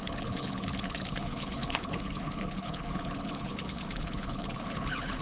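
Boat's outboard motor running steadily at trolling speed, with water washing at the stern. Faint ticking of a baitcasting reel being cranked as a hooked coho salmon is reeled in.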